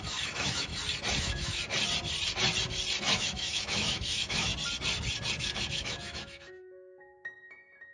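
Hand scraper blade rasping old varnish off a solid oak tabletop in quick repeated push strokes. The scraping stops abruptly about two-thirds of the way in, and a few soft piano notes follow.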